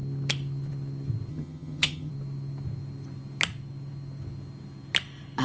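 Finger snaps keeping a slow beat, four crisp snaps about a second and a half apart, over the fading low hum of a guitar still ringing. A woman's voice starts singing just before the end.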